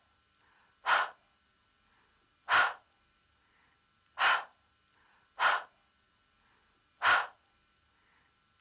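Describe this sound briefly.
The phonics sound /h/ said over and over as a short, voiceless, breathy puff, like panting out of breath.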